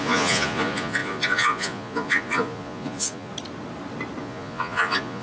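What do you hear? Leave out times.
Irregular metallic clicks and ticks, in clusters, as a ball driver backs out the cover screws of a pump's sheet-metal housing.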